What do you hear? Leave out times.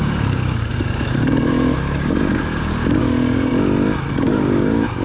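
Dirt bike engine running close to the microphone on a trail ride, its revs rising and falling constantly as the throttle is opened and closed.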